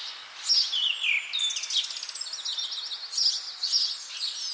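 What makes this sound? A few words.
songbird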